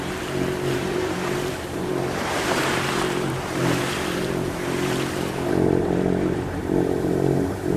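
Sailboat's engine running steadily while motoring, a low drone under a rushing noise that swells and fades a few times.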